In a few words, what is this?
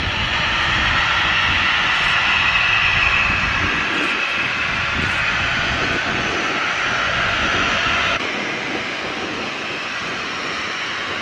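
jet engine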